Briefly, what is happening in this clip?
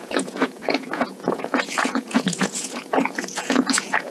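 Close-miked eating of a flaky egg tart: crisp crackling bites into the pastry crust and moist chewing, in a dense run of small crunches.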